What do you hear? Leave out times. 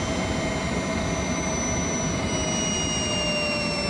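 Honda Insight i-MMD hybrid's electric drive motor and inverter whining in EV mode, engine off, heard from the engine bay over road noise. The whine climbs slowly as the car gains speed.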